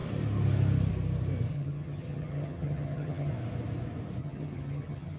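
A motor vehicle's low engine rumble passing by. It swells to its loudest about half a second in, then slowly fades.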